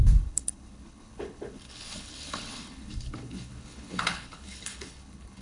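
Close-up handling sounds from hands and a soft cloth near the microphone. A low rumble in the first half-second is followed by faint rustling with scattered light clicks and taps.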